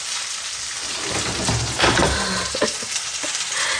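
Crackly rustling and handling noise, with a low rumble and a sharp click about two seconds in and a few lighter clicks after it.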